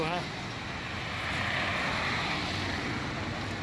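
Steady road traffic noise from passing vehicles, swelling briefly about halfway through as one goes by.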